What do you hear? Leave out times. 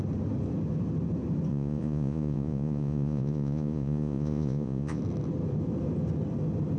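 Steady cabin roar of an Airbus A319-111 in flight, heard from a seat over the wing: engine and airflow noise from its CFM56-5B turbofans.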